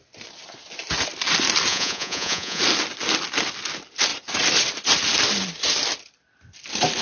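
Tissue paper crinkling and rustling as it is handled and folded over inside a cardboard gift box, in an uneven run of crackles with a short pause about six seconds in.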